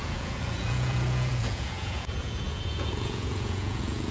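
Motor vehicle running, a steady low engine rumble with road noise, swelling briefly about a second in.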